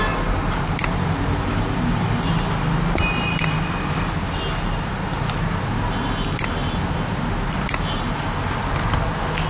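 Computer mouse clicks, about four sharp single clicks spread a second or more apart, over a steady low hum.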